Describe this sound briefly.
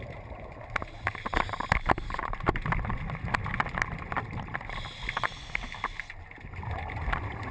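Underwater scene heard through a waterproof camera housing: bursts of scuba regulator exhaust bubbles gurgling and rushing, over a steady low rumble with many irregular clicks and knocks.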